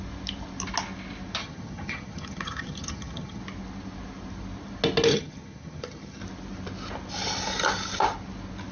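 Juice being poured from a blender jar into drinking glasses, with faint trickles and light taps of glass, then a sharp knock about five seconds in and a brief scrape with two more knocks near the end as the glasses and the blender jar are set down on a stone countertop.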